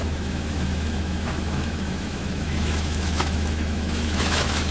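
Steady low hum of motor-driven machinery in a rice cake mill. A few brief rustles of plastic wrap come near the end as rice cake sticks are handled on it.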